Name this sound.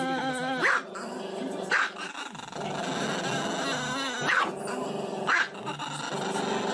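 dog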